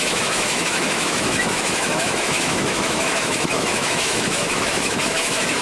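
Open passenger carriage running behind a small locomotive: a steady rumble and rattle of wheels on the rails, without a break or change.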